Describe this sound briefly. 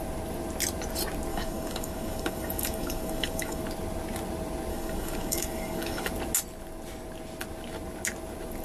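Close-up chewing and biting on bone-in stewed beef (balbakwa) eaten by hand, with scattered sharp clicks.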